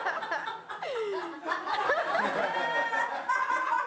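Audience laughing and chuckling over voices, one of which slides down in pitch about a second in.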